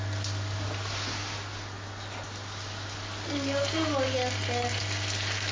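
Strips of bacon going into hot oil in a non-stick frying pan and sizzling steadily.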